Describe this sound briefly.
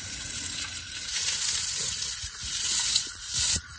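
Chicken wings sizzling on a foil-lined grill pan over a portable gas stove, a steady hiss with scattered small pops.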